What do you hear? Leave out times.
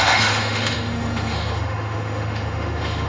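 Diesel engine of a Caterpillar wheeled scrap handler running steadily while its grapple loads a gondola rail car, with several loud crashes of scrap metal.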